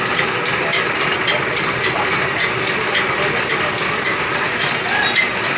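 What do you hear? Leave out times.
Workshop noise: an engine running steadily, with irregular sharp metallic clicks and taps over it.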